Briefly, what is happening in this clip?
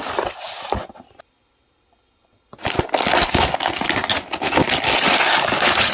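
Plastic bags of LEGO bricks crinkling and being torn open.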